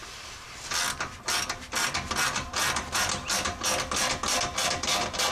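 Ratchet wrench clicking in quick, even strokes, about four or five clicks a second, starting about half a second in, as it tightens the nut on a 3-inch exhaust band clamp.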